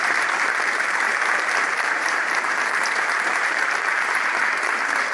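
A crowd applauding, steady and unbroken.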